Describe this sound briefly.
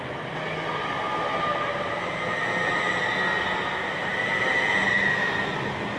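LNER Azuma train running along the station platform: the rumble of its wheels and carriages, with a steady high whine running through it.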